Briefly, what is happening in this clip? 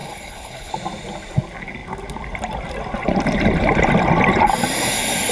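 Scuba diver breathing through a regulator underwater.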